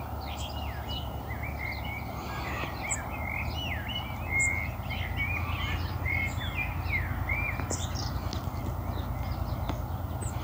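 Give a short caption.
Several birds chirping and calling in a busy overlapping chorus.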